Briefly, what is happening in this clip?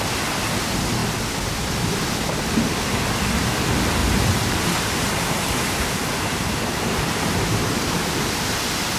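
Strong wind and ocean surf on a tropical beach: a continuous rushing hiss of wind through palm trees and breaking waves that slowly swells and fades, with low rumbles of gusting wind a few times.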